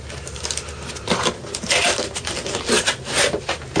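Cardboard box being opened by hand: packing tape tearing and the cardboard flaps scraping and rustling, in several short bursts, the loudest about two seconds in.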